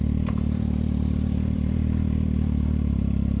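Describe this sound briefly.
Kawasaki ZX-6R's inline-four engine running steadily at low revs.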